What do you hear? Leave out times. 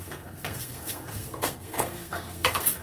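Screwdriver and screws clicking and knocking against the sheet-metal scanner frame of a Canon iR3300 copier as its plate screws are taken out: irregular scattered clicks.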